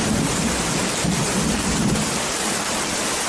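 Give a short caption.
Heavy rain falling steadily, with two rolls of low rumbling thunder.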